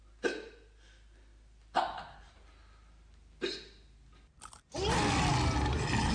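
A man hiccuping three times, each a short sharp 'hic' about a second and a half apart. About four and a half seconds in comes a much louder, noisy sound lasting about two seconds.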